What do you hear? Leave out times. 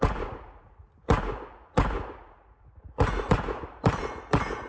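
About eleven gunshots fired at an uneven pace, several in quick pairs, with bullets clanging off steel plate targets.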